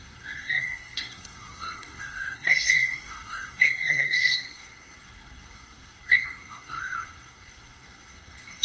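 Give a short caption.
Cockatiel whistling a learned tune: short rising whistled notes leading into a held note.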